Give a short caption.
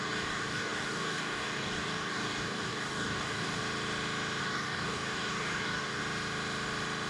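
Steady mechanical drone with a hiss, holding level without any revving: the BMW E39 M5's V8 idling on the chassis dyno between pulls, with the cell's cooling fan running.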